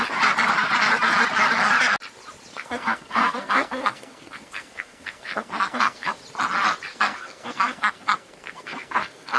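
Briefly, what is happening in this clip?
A flock of white domestic ducks quacking.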